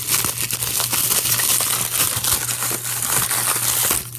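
Plastic bubble wrap crinkling and rustling as it is handled and pulled apart by hand, with many small crackles and one sharp snap a little after four seconds in.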